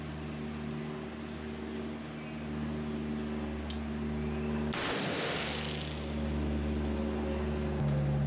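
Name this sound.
revolver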